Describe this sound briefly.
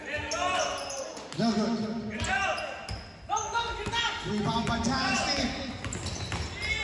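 A basketball being dribbled and bouncing on a hardwood gym floor during play, with voices calling out and echoing around a large hall.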